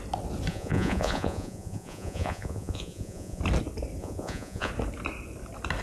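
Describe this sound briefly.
Close-up chewing and biting of soft aloo paratha, with wet mouth clicks and smacks throughout.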